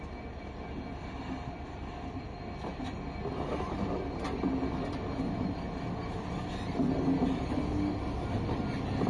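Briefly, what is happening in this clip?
Railhead treatment train passing, hauled by Class 66 diesel locomotives.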